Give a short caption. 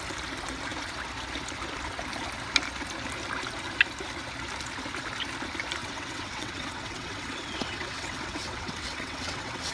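Steady trickle of water running into a garden fish pond, with a few sharp clicks scattered through it.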